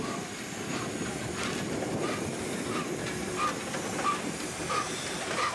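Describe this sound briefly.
Narrow-gauge (760 mm) forest-railway steam locomotive working slowly past with a train of empty log bogies: steam hissing from the cylinders over the clatter of the engine and the wagons' wheels.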